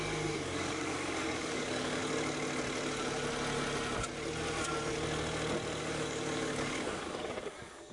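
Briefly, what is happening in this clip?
Twin-turbo BMW engine running at low revs, heard close through a microphone at the engine.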